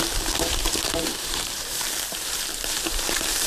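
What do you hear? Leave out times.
Mountain bike rolling through tall grass and undergrowth: a steady crackle of stems and twigs brushing and snapping against the tyres and frame.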